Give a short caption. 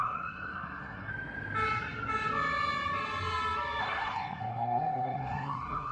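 Fire engine wail sirens: each cycle rises quickly.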